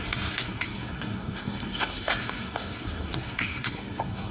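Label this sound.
clicks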